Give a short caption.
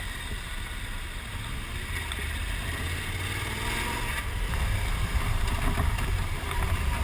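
A motorcycle's engine running at riding speed under a steady rush of wind on the microphone, its pitch rising and falling several times as the throttle opens and closes.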